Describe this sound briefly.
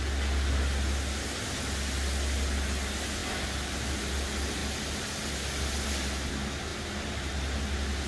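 Brush gantry truck wash running on a tractor-trailer.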